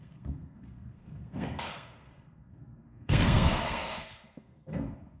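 Air brakes on a 1983 Peterbilt 359 being applied, with hissing compressed air. A softer hiss comes near two seconds in, then a loud, sudden burst of air about three seconds in that lasts about a second and fades, and a shorter puff near the end.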